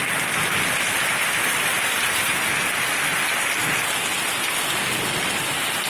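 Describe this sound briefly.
Heavy rain pouring steadily during a thunderstorm, with a few low rumbles of thunder under it.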